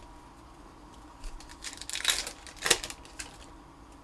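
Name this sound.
foil wrapper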